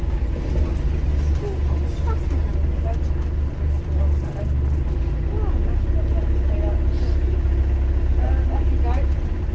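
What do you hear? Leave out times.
Bus engine and running gear heard from inside the passenger saloon.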